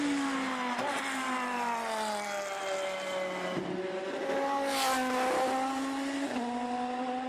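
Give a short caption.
The 5.5-litre Judd V10 of a Pescarolo LMP1 prototype racing car at high revs. Its pitch falls in a run of steps as it downshifts and rises again as it accelerates, several times over.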